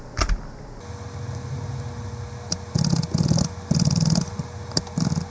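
Computer keyboard cursor keys tapped in quick runs of clicks, starting about two and a half seconds in, after a single key click near the start.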